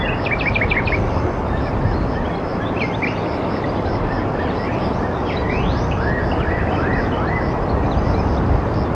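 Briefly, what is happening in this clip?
Steady background noise with birds chirping over it again and again, in short quick rising calls, often in runs of three or four.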